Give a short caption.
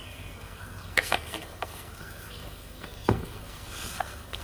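A few sharp clicks and knocks of handling at the bench as the plastic alcohol squeeze bottle is lifted off the circuit board.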